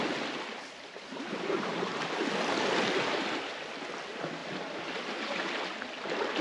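Water sloshing and swishing around an Asian elephant as it wades, in swells that rise and fall every couple of seconds.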